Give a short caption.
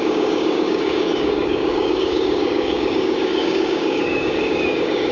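Radio-controlled model trucks and construction machines running: electric drive motors and gears whining, rising and falling in pitch.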